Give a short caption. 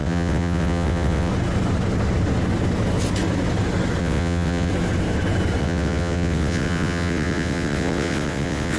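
Chevrolet Captiva's turbo-diesel engine idling steadily, with a few short clicks over it.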